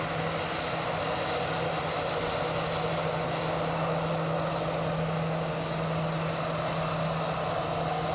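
Airbus A320-214's CFM56-5B turbofan engines running at taxi power as the airliner rolls slowly on the ground: a steady jet rush over a constant low hum.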